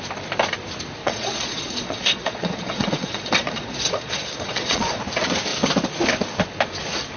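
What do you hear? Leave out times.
A cardboard box being handled and worked free of a wooden slat crate: scraping and rustling of cardboard with scattered knocks and taps.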